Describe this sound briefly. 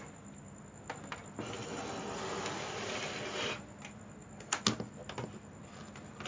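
Handling sounds on a wooden workbench while a CRT television is being serviced: a few sharp knocks and clatters.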